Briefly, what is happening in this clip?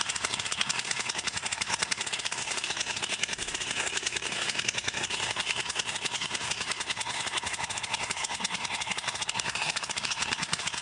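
Vintage ATCO lawnmower's single-cylinder air-cooled Villiers engine running steadily at a fast, even beat, sounding healthy and regular.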